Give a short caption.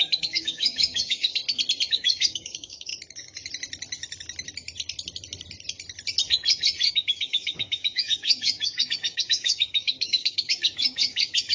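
Lovebird's long ngekek chatter: an unbroken stream of very fast, shrill repeated notes.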